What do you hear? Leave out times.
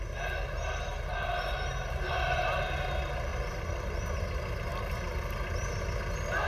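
Outdoor street ambience fading in: a steady low traffic rumble with patches of indistinct voices or passing-vehicle noise coming and going.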